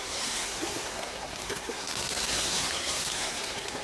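Wind on the microphone: a steady rushing noise that swells for about a second, roughly halfway through.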